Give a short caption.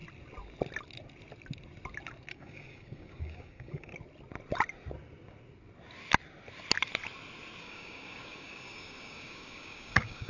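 Mountain stream heard through an underwater camera: a muffled rush of water with scattered sharp clicks and knocks.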